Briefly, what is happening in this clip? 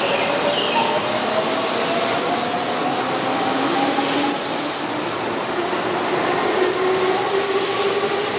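Keihan Railway seven-car electric train pulling out of the station and accelerating past, with running noise of wheels on rail.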